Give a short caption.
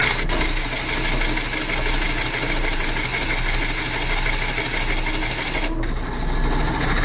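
Porter Cable 15-inch drill press running with a steady whine.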